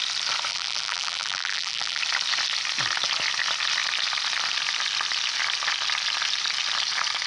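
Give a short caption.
Whole perch frying in hot oil in a frying pan: a steady sizzle with fine crackling.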